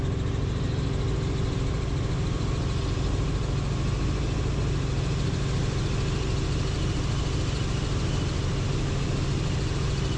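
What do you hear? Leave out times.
Helicopter in flight, heard from on board: its engine and rotor make a loud, even drone with a steady low hum that does not change.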